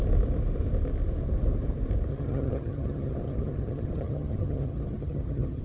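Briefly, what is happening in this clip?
Sinner Mango velomobile rolling along a wet road: steady tyre and road rumble with wind noise, and car traffic passing alongside.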